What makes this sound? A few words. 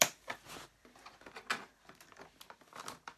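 plastic packaging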